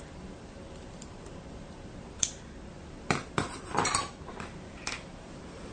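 Light clicks and clinks as scissors and a glass mason jar are handled on a countertop, with a short clattering run of clinks about three and a half seconds in.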